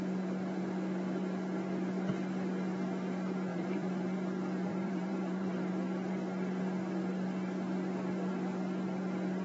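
Steady low mechanical hum with a light hiss, an appliance or fan running in the room, with one faint tick about two seconds in.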